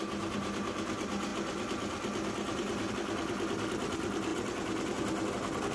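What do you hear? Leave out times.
Velles multi-needle embroidery machine stitching lettering at speed: a rapid, even, rhythmic running of the needle head.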